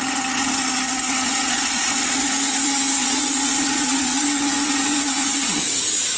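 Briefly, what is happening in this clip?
Automatic circular seam welding machine for gas cylinders running: a steady hum over constant hiss while it welds.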